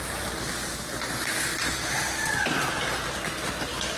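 Game noise in a gym or rink: a steady background murmur with scattered sharp knocks and a couple of short squeaking glides, the clearest about two and a half seconds in.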